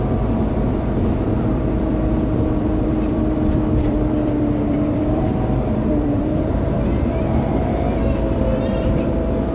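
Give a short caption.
Volvo B9TL double-decker bus heard from inside while driving: the engine cooling fan whines steadily in a hoover-like drone over engine and road rumble.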